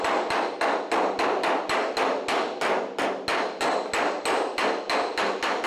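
A waffle-faced shrinking hammer strikes the bare steel roof panel of a 1964 Volkswagen Beetle against a dolly held underneath, in a rapid, even rhythm of about four blows a second with a light metallic ring. This is hammer-on-dolly work knocking down and shrinking the stretched high spots in the panel.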